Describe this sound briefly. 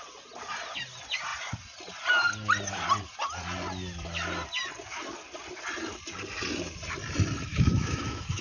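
Milk squirting into a steel pail as a water buffalo is milked by hand: a steady run of repeated short squirts, one after another.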